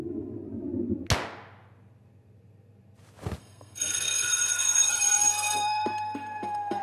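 One sharp smack about a second in, a hand hitting a volleyball. A little over two seconds later an electric school bell starts ringing loudly and keeps ringing, its hammer beating rapidly.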